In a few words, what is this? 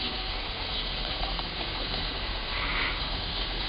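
crow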